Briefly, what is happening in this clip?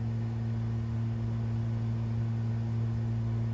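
Steady low electrical hum, unchanging throughout, with a few faint clicks as small plastic packaging is handled.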